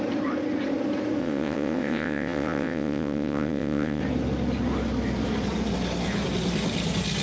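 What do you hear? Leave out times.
A motor vehicle passing on a road.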